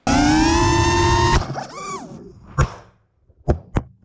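FPV racing quadcopter's brushless motors whining at high throttle, the pitch creeping up, then cutting off suddenly as the quad crashes. A few brief whirs and several sharp knocks follow.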